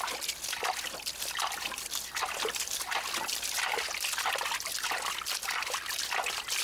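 Water thrown by hand into a small muddy hole, in quick, irregular splashes and slops.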